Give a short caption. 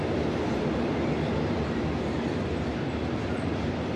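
A heavy freight train of covered sliding-wall wagons rolls past, its wheels clattering over the rail joints with scattered high wheel squeaks on the curve.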